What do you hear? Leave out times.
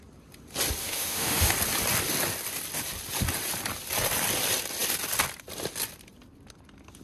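Plastic bags and bagged-salad packaging rustling and crinkling as gloved hands rummage through them in a plastic bin.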